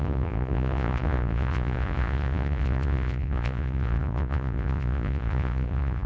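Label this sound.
microphone wind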